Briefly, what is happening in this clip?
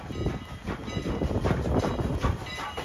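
A train rolling past, its wheels knocking and clattering over the rails over a low rumble.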